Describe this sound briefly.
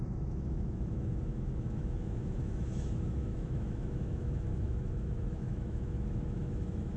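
Inside the cab of a Nissan Navara D40 pickup on the move: a steady low rumble of engine and road, with a couple of even engine tones running through it.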